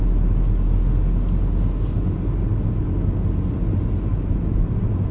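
Car cabin noise while driving: a steady low rumble of engine and tyres on a snow-covered road.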